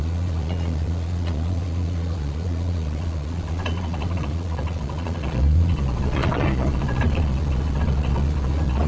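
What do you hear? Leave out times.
Canal lock paddle gear being wound up with a windlass, its pawl clicking and knocking irregularly on the rack, over the steady low hum of a narrowboat's diesel engine idling.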